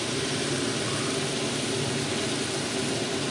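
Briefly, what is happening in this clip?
Tofu, leeks and pork stir-frying in a wok: a steady sizzle.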